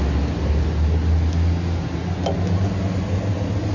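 Coin-operated tyre air machine's compressor running with a steady low hum, with one short click about two and a half seconds in.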